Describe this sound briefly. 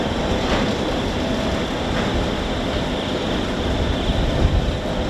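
Wind buffeting the microphone over steady open-air shipyard ambience, with a faint steady hum and a couple of faint knocks.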